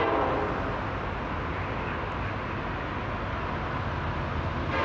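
Nathan K5LLA five-chime air horn on a Norfolk Southern EMD SD70ACE locomotive: one blast cuts off about half a second in, leaving a low steady rumble from the approaching train, and the next blast starts near the end.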